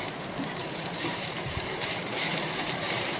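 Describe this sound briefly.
Grated coconut and cashews sizzling in hot ghee in a nonstick kadai, stirred and scraped with a wooden spatula as the coconut roasts.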